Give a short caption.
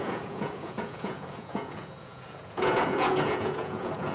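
Caterpillar 320E hydraulic excavator working broken concrete rubble: the diesel engine runs under the loud scraping and crunching of the steel bucket dragging through concrete slabs and debris, with scattered knocks.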